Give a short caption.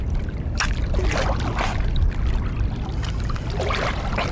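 Legs wading through shallow seawater, with irregular splashing and sloshing over a steady low rumble of wind on the microphone.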